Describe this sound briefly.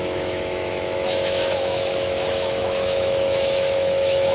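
A steady engine or motor hum held at a constant speed.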